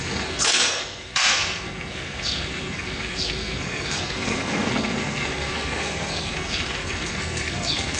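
A shot from a Japanese longbow (yumi): the bowstring snaps on release with a sharp crack that rings away briefly, and about three-quarters of a second later the arrow strikes the target with a second sharp hit.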